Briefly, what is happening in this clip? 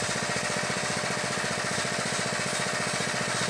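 Small petrol engine driving a mini floating fish-feed pellet extruder, running steadily while the machine turns out pellets.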